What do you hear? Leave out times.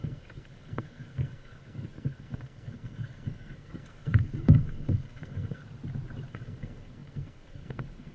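Choppy water slapping and knocking against a fishing kayak's hull, over a low wind rumble on the microphone.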